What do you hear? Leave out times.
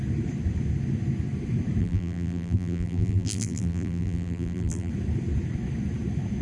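Steady low rumble of a jet airliner's engines and airflow heard inside the passenger cabin during the climb after takeoff.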